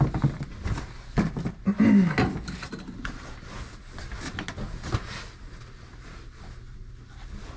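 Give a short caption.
Terry-cloth towel wiping and rubbing down the ribbed housing of an electric motor, an irregular rustle and scrape with frequent small knocks.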